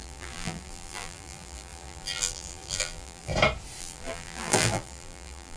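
Several faint knocks and light scrapes from a spatula and a cake pan being handled on a kitchen countertop, the two loudest knocks about three and a half and four and a half seconds in.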